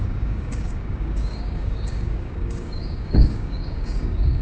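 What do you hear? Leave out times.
Outdoor plaza ambience: small birds chirping in short repeated notes over a low traffic rumble.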